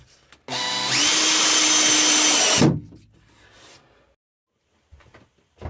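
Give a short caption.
Cordless drill driving screws through metal brackets into wood.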